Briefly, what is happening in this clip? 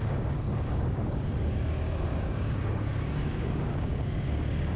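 Quad bikes (ATVs) riding over sand dunes.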